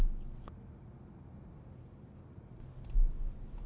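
Computer mouse clicks picked up by a desk microphone, each with a dull low thump: one or two right at the start and another pair about three seconds in.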